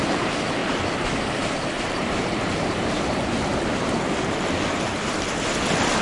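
Steady rush of wind on the microphone mixed with surf breaking on the beach.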